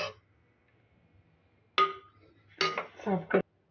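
A metal ladle clinking against the side of an aluminium pressure cooker full of curry: a knock at the start and a sharper clink about two seconds in that rings briefly.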